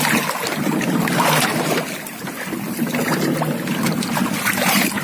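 Sea water lapping and splashing against the side of a small wooden boat, with a few short knocks and rubbing as a fish-trap line is hauled in by hand over the rail.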